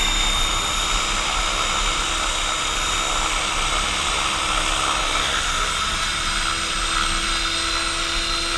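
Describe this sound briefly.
Unmanned model helicopter's rotor and motor running.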